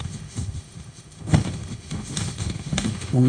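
A pause in a spoken reading: a quiet room with a few faint knocks and clicks and a short louder low sound about one and a half seconds in, then a softly spoken 'oui' right at the end.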